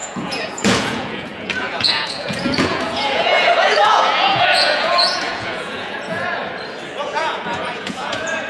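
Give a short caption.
Dodgeball game in a gymnasium: players shouting and calling out to each other in overlapping voices, with balls thrown and smacking onto players and the hardwood floor.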